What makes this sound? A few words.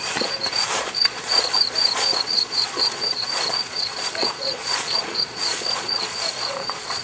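insect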